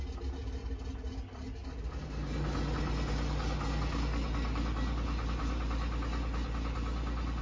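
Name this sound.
excavator engine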